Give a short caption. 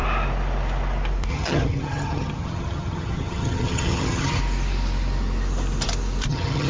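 Heavy truck's diesel engine idling steadily, a low even hum, with a few short clicks or knocks.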